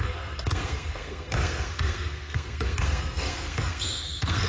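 Basketball bouncing on a gym floor, irregular thuds a second or less apart over a low rumble, with a few high squeaks near the end.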